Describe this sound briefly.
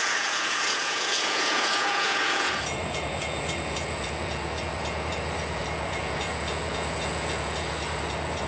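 Diesel locomotive horn sounding several blasts as a train approaches a grade crossing.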